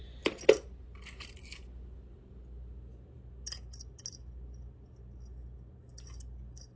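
Metal ball-chain ceiling-fan pull chains with brass fobs clinking as they are handled and dangled over a speaker magnet to test whether they are brass. A couple of sharper clicks about half a second in, then light, scattered ticks of chain and metal.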